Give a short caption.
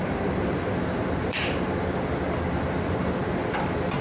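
Sharp single clicks from a capacitor-discharge and TIG welding machine while its front-panel controls are worked, about five spread irregularly.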